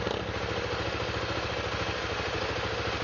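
Honda XR400R dirt bike's single-cylinder four-stroke engine running steadily at low revs with a fast, even pulse, over the rush of river water.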